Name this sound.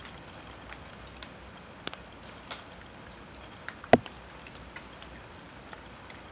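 rain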